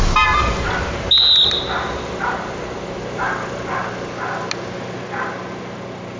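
Dog barking, a loud bark just after the start and then a run of fainter barks that fade. A short, shrill whistle blast cuts in about a second in.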